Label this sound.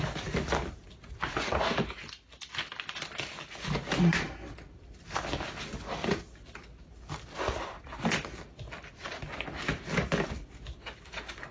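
binder pages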